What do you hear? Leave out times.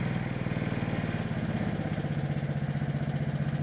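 An 11 hp Honda single-cylinder engine on a converted Case tractor, running steadily and driving the belt-and-pulley reduction.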